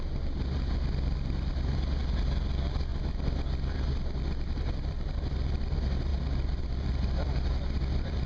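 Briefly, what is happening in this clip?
Engine and propeller of a Zenith STOL CH750 light aircraft running steadily, heard inside the cabin during the touchdown and landing roll.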